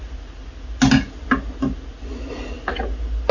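A few light clicks and clinks of a powder funnel and brass cases in a loading block. Near the end an Autotrickler V3 powder dispenser starts its motor with a steady whir, throwing the next powder charge onto the scale.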